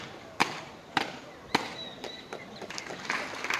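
Four loud boot stamps on a paved parade ground, evenly spaced about half a second apart, as border guards march in a drill parade, followed by lighter, quicker footfalls and scuffs.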